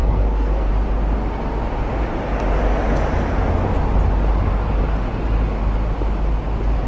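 City street traffic: a steady mix of passing vehicles with a deep low rumble underneath.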